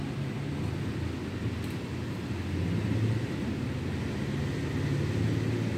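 Steady low rumble of background noise, even throughout, with no distinct clicks or rhythm.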